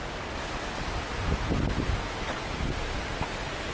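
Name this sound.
wind noise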